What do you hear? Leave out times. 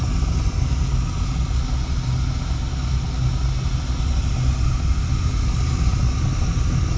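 35-year-old Bryant gas furnace running with its burners lit: a steady low rumble.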